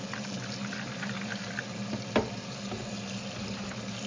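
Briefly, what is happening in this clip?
Kitchen tap water running steadily onto pinto beans in a plastic colander in a stainless-steel sink, with the beans being stirred by hand. A few short knocks.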